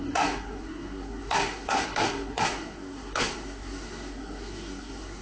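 Six sharp knocks on something hard: one, then four in quick succession, then one more, over a steady low hum.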